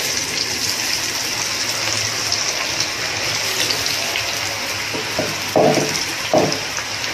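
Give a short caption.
Hot oil in a metal kadai sizzling steadily as handfuls of carrot-beetroot pakoda batter are dropped in to deep-fry.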